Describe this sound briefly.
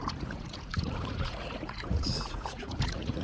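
Paddle strokes splashing and dripping in calm lake water beside an inflatable packraft, in an uneven run of small splashes.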